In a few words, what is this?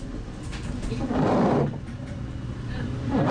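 windscreen wiper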